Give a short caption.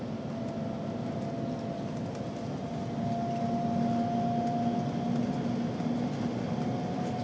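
Cabin noise of the Shanghai Maglev train at speed.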